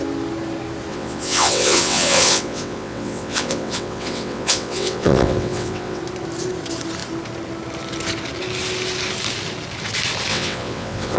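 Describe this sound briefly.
Blue painter's tape being pulled off the roll and torn into strips: three rasping pulls, with several sharp knocks in between.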